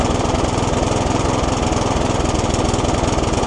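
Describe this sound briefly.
Briggs & Stratton engine of a Mountfield SP480 Turbo petrol lawn mower running steadily at full throttle. It is chugging a bit, which the owner takes for a problem inside the carburettor, probably the diaphragm and gasket.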